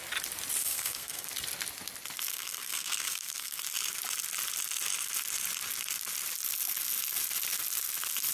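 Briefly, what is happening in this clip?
Eggs sizzling as they fry in a soldier's mess-tin frying pan over campfire coals, a steady hiss with many small pops.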